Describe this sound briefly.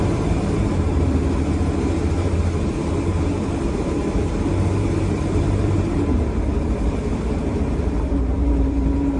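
Volvo B7TL double-decker bus's engine pulling under way, heard from the upper deck. Its blown exhaust is in the sound.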